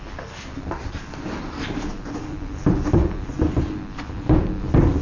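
Whiteboard being wiped clean by hand: a run of six or seven short rubbing strokes and knocks against the board, starting about halfway through.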